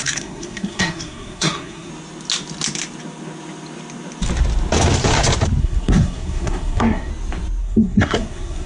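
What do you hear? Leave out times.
Kitchen cooking sounds: scattered knocks, taps and clinks of cookware on a gas stove, including eggs cracked against a cast-iron skillet.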